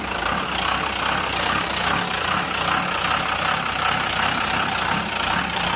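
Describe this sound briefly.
Dodge Ram's 24-valve 5.9 Cummins turbo diesel with a P7100 injection pump, idling and creeping at low speed with a steady, even pulsing run.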